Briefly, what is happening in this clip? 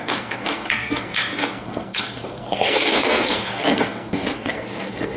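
A person eating beef noodles: steady wet chewing with many small clicks and smacks, broken by about five loud slurps of noodles and broth.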